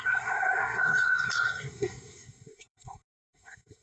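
A faint, distant bird call: one long pitched call of under two seconds near the start, with a single click about one and a half seconds in.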